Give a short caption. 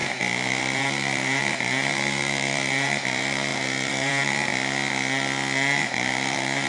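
Two-stroke chainsaw running at steady high revs.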